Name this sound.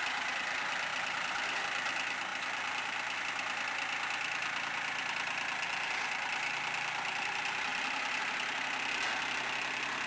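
tractor engine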